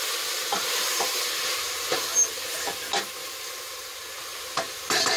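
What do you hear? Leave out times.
Grated onion, celery and lamb sizzling in a stainless steel stockpot while a wooden spoon stirs them, with scattered knocks of the spoon against the pot.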